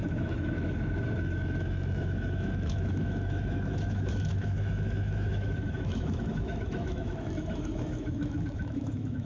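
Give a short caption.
Messerschmitt bubble car's single-cylinder two-stroke engine running under way, heard from close by with road and wind rumble; the engine note holds fairly steady.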